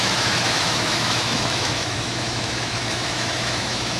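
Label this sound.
model train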